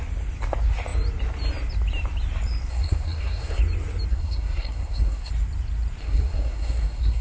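Wind rumbling on the microphone, with a bird's short high chirps repeated about three times a second from about two and a half seconds in.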